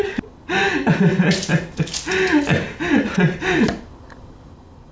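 A man's wordless vocal sounds: a string of short rising-and-falling moans and whimpers for about four seconds, ending on a single sharp click.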